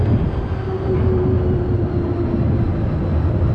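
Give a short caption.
Amusement-park rail ride running along its track.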